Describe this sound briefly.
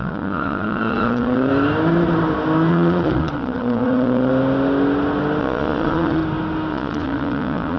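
Tuned, turbocharged Porsche engine heard from inside the cabin at track speed, its pitch climbing under hard acceleration and dropping away under braking several times, with quick rev blips on the downshifts.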